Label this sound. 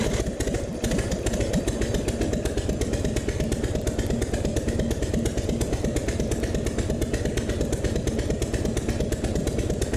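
aircraft engine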